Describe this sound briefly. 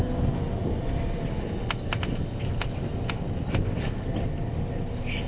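Inside a MAN NL313F CNG city bus on the move: the gas engine and automatic gearbox drone, the note shifting with speed.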